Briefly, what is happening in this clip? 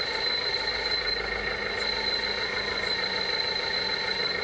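Whine of 1/14-scale RC construction machines' electric motors and hydraulic pumps: a steady high-pitched whine with overtones, and a higher whine that cuts in and out several times. Scattered clicks and scrapes come from the tracks and blade working the sand.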